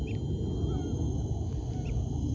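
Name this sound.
birds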